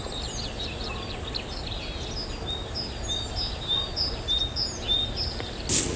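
Several small songbirds singing in spring, a scatter of short high chirps and whistles over a low background rumble. Near the end a louder rustling noise starts.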